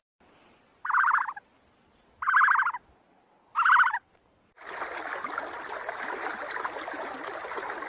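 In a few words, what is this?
animal calls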